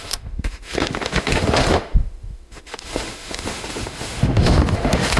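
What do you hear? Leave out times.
A paper shopping bag rustles and crinkles as a fur-hooded cargo jacket is pulled out of it and handled on a kitchen counter.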